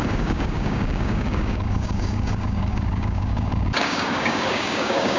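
Benelli TRK 502X motorcycle's parallel-twin engine running steadily under way. It cuts off suddenly about three and a half seconds in, giving way to quieter, fainter sounds.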